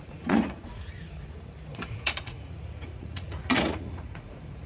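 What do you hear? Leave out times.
Steel seat-frame bracket and bolt hardware knocking and clicking against a plastic seat bottom while a golf cart back-seat frame is fitted by hand.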